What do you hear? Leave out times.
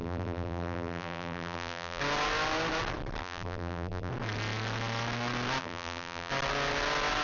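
In-car sound of a BMW 325i Compact's straight-six engine.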